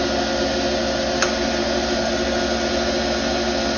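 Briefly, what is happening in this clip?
Ring-making lathe running steadily with a constant multi-tone hum as it machines the side of a sterling silver ring blank down to width. A few short sharp clicks stand out.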